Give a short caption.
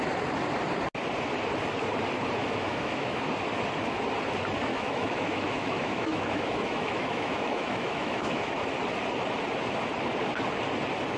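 Shallow rocky river rushing steadily over stones.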